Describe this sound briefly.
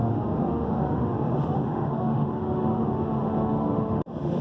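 In-cabin drone of a 2006 Ford Mustang's 4.0-litre V6 at highway cruise, mixed with steady road and wind noise.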